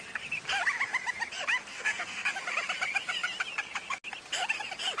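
Many birds chirping at once, with a dense stream of short overlapping chirps and a brief gap about four seconds in.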